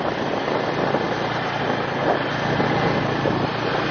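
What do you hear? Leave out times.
A small vehicle engine running steadily as the vehicle drives slowly over a gravel road, with tyre and gravel noise.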